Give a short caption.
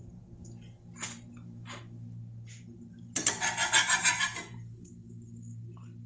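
A slotted metal spatula clattering against a plastic plate in two short bursts of quick rattling strokes, over a steady low hum.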